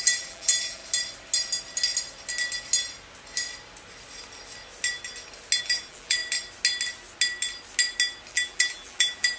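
A small metal object held in a white cockatoo's beak clinking again and again, sharp metallic clinks that each ring briefly, about two a second with a pause of about a second midway.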